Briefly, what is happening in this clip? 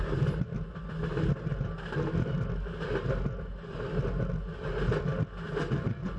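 CN freight train rolling directly overhead, heard from beneath it between the rails: a steady heavy rumble of steel wheels on rail with a constant run of clicks and clatter as the wheelsets go by.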